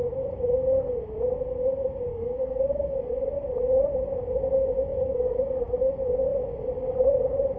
Waterharp installation Kaunas, Lithuania
Recorded during the 'Environmental Sound Installation' workshop in Kaunas
13 April